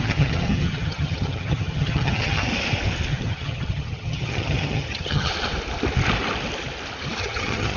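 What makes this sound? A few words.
lake waves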